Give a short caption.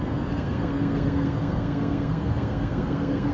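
Rapid KL light rail train pulling into the platform: a steady rumble with a low hum that comes and goes.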